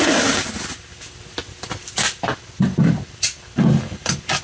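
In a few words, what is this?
masking tape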